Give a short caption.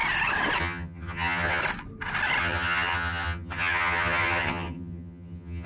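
Small electric motor and gearbox of an RC 4x4 rock crawler whirring in repeated short throttle bursts, its tyres scrabbling and scraping over loose rocks and rubble.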